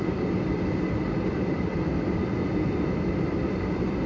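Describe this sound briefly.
Inside the cabin of an Airbus A320-214 in flight: the steady rush of airflow and hum of its CFM International CFM56-5B turbofan engines, with a steady low drone and a thin high tone held throughout.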